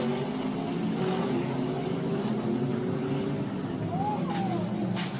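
Race car engines running on a street circuit, with a few sharp knocks near the end.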